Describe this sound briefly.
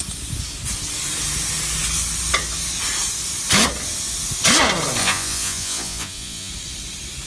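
Metal clicks and knocks of hand tools against the parts of a truck's drum brake, over a steady hiss.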